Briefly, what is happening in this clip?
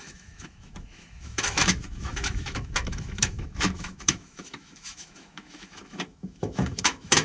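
Scattered metallic clicks, knocks and scraping of a towbar mounting bolt and nut being worked into place by hand under the rear of a car.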